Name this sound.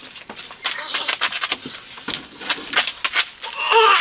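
power saw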